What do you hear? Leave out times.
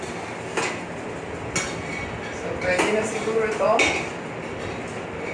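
Metal stirring utensil clinking and scraping against a small stainless steel saucepan while a cheese and flour sauce is stirred on an induction hob.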